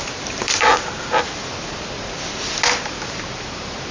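A few sharp clicks and taps as small hand tools are handled: a screwdriver set aside and multimeter test probes picked up and placed. There are two strong clicks, a little under a second in and near three seconds, with a fainter tap between.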